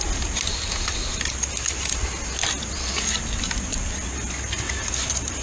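Fence brace wire being twisted tight with a wooden stick: faint, irregular clicks and scrapes as the wire strands wind around each other.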